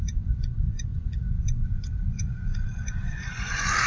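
Car driving slowly, heard from inside the cabin: a steady low rumble from the engine and road. Faint, quick ticks come about three times a second, and a rushing hiss swells near the end.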